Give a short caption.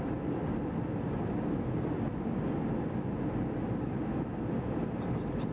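Airbus A319 cabin noise heard from a window seat during the descent on approach: a steady low rumble of engine and rushing air, with a faint hum running through it.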